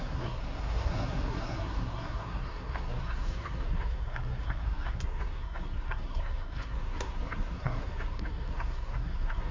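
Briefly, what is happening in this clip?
Semi-truck cab at highway speed: a steady low drone of engine and road noise.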